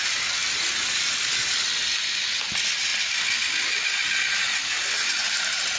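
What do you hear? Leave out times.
Battery-powered toy train running on plastic track: a steady, hissing whir.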